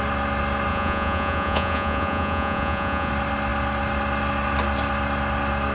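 Fuel pump running with a steady hum, a couple of faint ticks in it. It is not pumping any fuel and builds no pressure.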